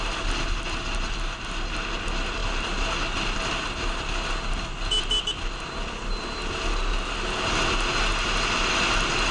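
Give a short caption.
Motorcycle riding at road speed: the engine runs steadily under a constant rush of wind noise and low rumble on the microphone.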